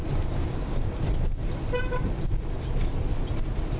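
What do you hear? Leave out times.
Van engine and road noise heard from inside the cabin, a steady low rumble on a winding road.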